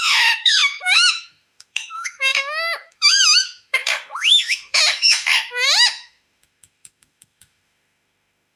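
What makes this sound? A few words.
parrot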